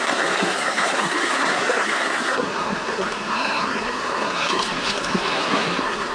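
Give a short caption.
Steady rushing hiss of a flowing river.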